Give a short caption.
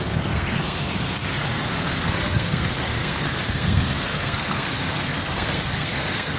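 Heavy rain falling steadily on hard ground, a constant hiss with no break.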